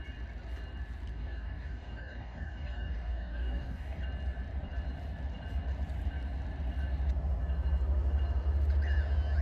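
Diesel freight locomotives pulling a departing train: a deep engine rumble that grows steadily louder as they approach.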